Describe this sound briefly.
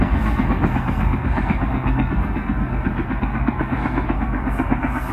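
Two CN diesel-electric freight locomotives, an SD75I and an SD70M-2, each with an EMD 710 sixteen-cylinder engine, running as the short train moves away along the track. A steady low engine drone with wheel noise on the rails, slowly fading.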